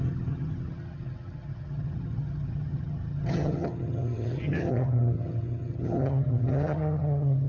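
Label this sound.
car exhaust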